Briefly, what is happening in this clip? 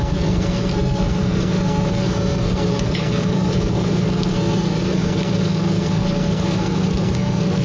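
Tractor engine running steadily under load while pulling an in-line ripper through the ground: an even drone that holds one pitch throughout, over a constant rushing noise.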